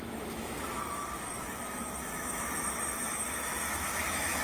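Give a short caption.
Trains passing at speed along the main line: a loud rush of running noise with a steady high whine.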